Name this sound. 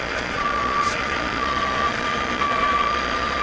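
backup alarm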